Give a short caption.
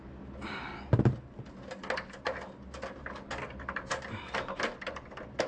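Sharp clicks and knocks of tools and metal parts being handled at an electrical breaker panel.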